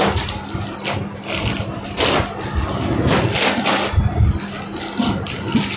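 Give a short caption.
Cotton saree fabric rustling in several irregular swishes as it is handled and spread out flat, over a faint steady hum.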